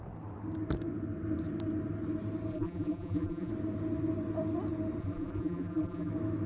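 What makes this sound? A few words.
machine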